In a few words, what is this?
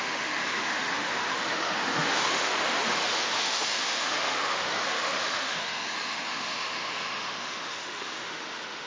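tyres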